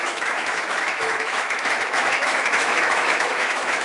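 An audience applauding, a dense patter of many hands clapping that swells a little about two seconds in.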